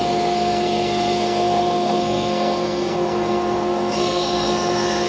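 SawStop table saw running steadily with a steady hum, its blade raised 1/8 inch to make a shallow scoring cut in a medium density fiberboard (MDF) panel fed along the fence. The cutting noise turns brighter about four seconds in.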